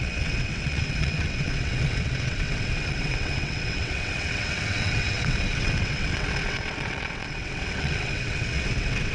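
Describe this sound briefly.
Helicopter engine and rotor running steadily, heard from inside an open-doored cabin with wind rushing in; a steady high whine sits over a continuous low rumble.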